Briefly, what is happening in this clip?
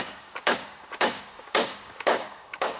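Hammer driving nails into a wooden deck beam.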